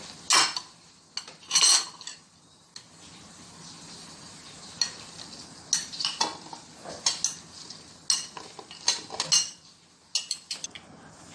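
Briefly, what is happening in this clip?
A spoon clinking and scraping against ceramic bowls in irregular sharp taps, with a few louder knocks, as cut fruit is scooped from small bowls into a large bowl.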